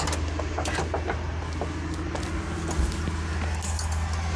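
Volvo FM420's 13-litre six-cylinder diesel idling with a steady low hum, overlaid by several sharp clicks and knocks from climbing up into the cab.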